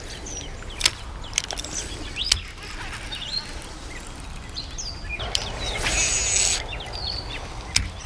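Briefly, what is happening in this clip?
Baitcasting rod and reel in use.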